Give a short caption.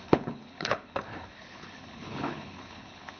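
Tableware clicking.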